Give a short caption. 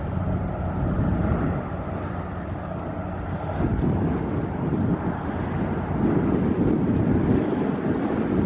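Chemical tanker's engine running with a steady low drone as the ship passes close by. Gusts of wind buffet the microphone now and then.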